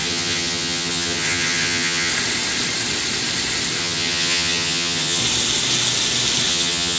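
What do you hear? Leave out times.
T-bone steak sizzling steadily in a ridged grill pan.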